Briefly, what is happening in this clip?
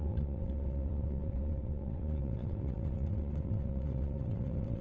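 Inside the cabin of an IndiGo Airbus A320-family jet: its turbofan engines running at a steady power while the aircraft rolls on the ground. A constant deep rumble with a steady whine on top that neither rises nor falls.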